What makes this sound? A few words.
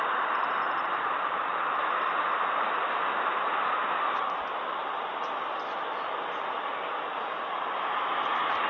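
noise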